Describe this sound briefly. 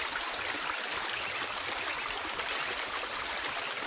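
Steady rush of running stream water, even and unbroken.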